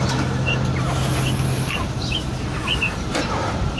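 Young quail giving scattered faint, short high chirps, some in quick pairs, with one sharp click a little past three seconds in.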